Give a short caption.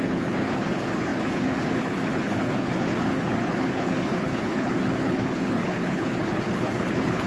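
Taiwan Railways push-pull Tze-Chiang express coach at the platform, giving a steady mechanical hum with a fan-like rush from its rooftop air-conditioning and equipment. The hum holds level throughout.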